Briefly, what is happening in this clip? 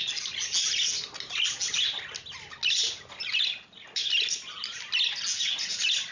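Budgerigars chattering and warbling: a fast, continuous stream of chirps and squawks.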